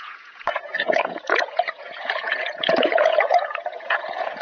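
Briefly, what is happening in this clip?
Sea water splashing and gurgling around a camera dipping in and out of the water with a swimmer's strokes.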